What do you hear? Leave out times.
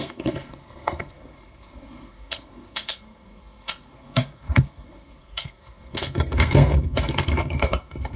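Small clicks and knocks from handling a metal Sunshine screen-separator fixture: its sliding clamps moved and a phone set down between them. Scattered single clicks.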